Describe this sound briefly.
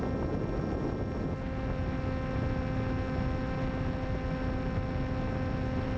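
Electric motor and 10x6 folding propeller of an FX-61 Phantom flying wing running at a steady cruise throttle, heard from the onboard camera: a steady, even hum with rough wind rush underneath.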